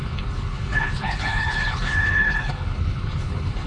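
A rooster crowing once: a single drawn-out call that starts about a second in and holds for nearly two seconds, over a low background rumble.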